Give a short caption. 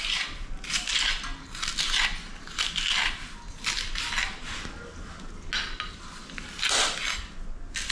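Kitchen knife chopping a green pepper.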